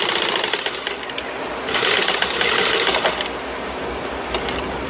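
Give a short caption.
Eversew Universal sewing machine, a Japanese-made Singer 15 clone, stitching fabric under its electric motor: a fast, even chatter of needle and mechanism that speeds up and eases off several times.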